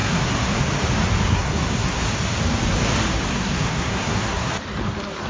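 Storm waves surging over a seawall and flooding a terrace, a dense steady rush of churning water and wind. About four and a half seconds in it cuts to a different windy recording, with a sharp knock just before the end.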